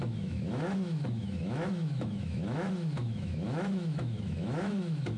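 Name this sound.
motorcycle exhaust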